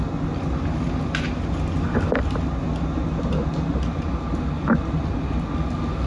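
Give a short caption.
Battery-powered Lego train running on plastic track, its motor and wheels making a steady low rumble and hum.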